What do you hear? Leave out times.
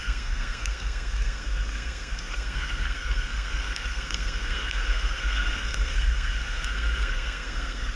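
Single-cylinder Honda XR250 Tornado motorcycle riding along a wet gravel road, its running heard under heavy wind buffeting on the microphone, with a few faint ticks scattered through.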